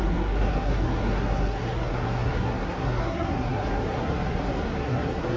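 Passenger lift car travelling downward at steady speed, heard from inside the car: a steady low hum with an even rushing noise over it.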